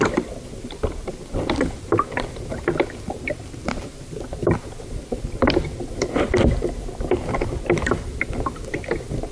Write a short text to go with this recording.
contact microphone placed between two plastic bottles in half frozen river